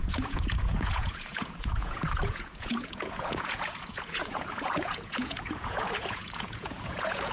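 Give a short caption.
Kayak paddle strokes through calm lake water: the blade dipping and pulling, with a steady patter of drips and small splashes.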